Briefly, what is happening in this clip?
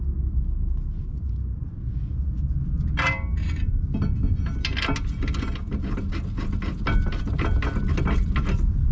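Metal clinking and rattling as a steel front brake caliper carrier is fitted over the disc of a Smart Fortwo and its bolts are started by hand.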